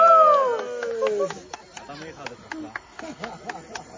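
People whooping and cheering as a bottle of sparkling wine is sprayed, long rising-and-falling whoops that fade out after about a second and a half. After that, a run of small irregular clicks and taps.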